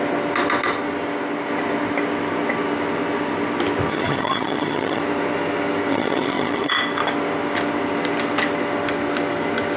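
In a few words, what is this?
cooking pot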